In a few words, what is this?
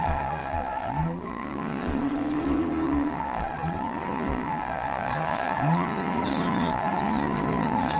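car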